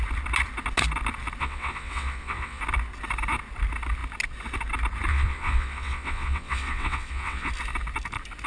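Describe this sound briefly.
Mountain bike rolling fast over a dirt singletrack: tyres on dirt and the bike's rattle, with wind buffeting the microphone.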